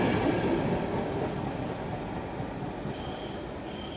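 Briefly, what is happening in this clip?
A České dráhy double-deck electric commuter train rolls past with wheel rumble and clatter that slowly fades as it leaves.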